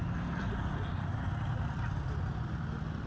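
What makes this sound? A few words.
engine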